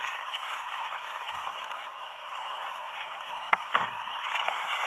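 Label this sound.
waves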